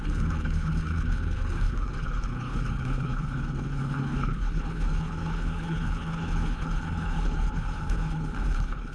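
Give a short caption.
Honda NT700V Deauville's V-twin engine running while riding, with steady wind rumble; the engine note shifts up and down a few times as the throttle changes.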